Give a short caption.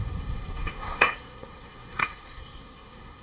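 A handful of short metallic clinks from plate-loaded dumbbells, with the iron plates knocking on the handles as the weights are lowered and curled.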